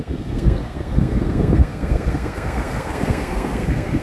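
Wind buffeting the microphone in irregular gusts, strongest between about one and two seconds in, with a broader rushing noise swelling and fading in the middle.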